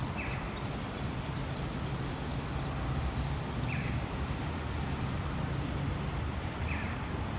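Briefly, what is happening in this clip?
Steady outdoor town ambience with a low hum.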